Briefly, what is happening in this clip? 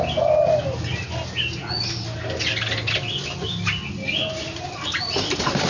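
Birds in an aviary calling.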